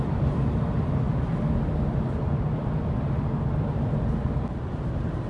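Steady low rumble of road and engine noise inside a car cruising at freeway speed.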